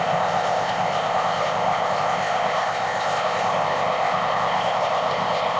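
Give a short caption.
Peppercorn A1 Pacific steam locomotive 60163 Tornado and its carriages passing at speed. The sound is a loud, steady, even rushing noise with no separate exhaust beats.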